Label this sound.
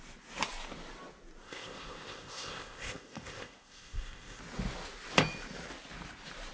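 clothes hangers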